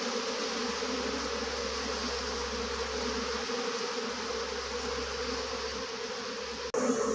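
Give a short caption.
A large mass of honey bees buzzing steadily over an opened box hive, its frames crawling with bees.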